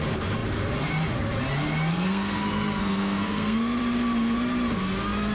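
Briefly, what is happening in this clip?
Rallycross car heard from inside its own cockpit, driving hard on track.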